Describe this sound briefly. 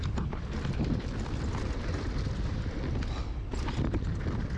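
Downhill mountain bike rolling fast over a dirt trail: steady wind rumble on the action camera's microphone and tyre noise, with frequent short rattles and clicks from the bike over bumps.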